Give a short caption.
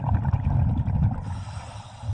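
Scuba diver breathing through a regulator underwater.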